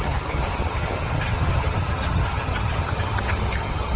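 A low, uneven rumble, then a few faint snips near the end as small scissors cut into a leathery ball python eggshell.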